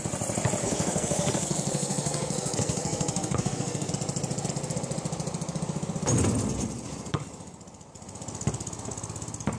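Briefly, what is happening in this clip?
Basketball dribbled on an asphalt driveway: sharp bounces at uneven intervals.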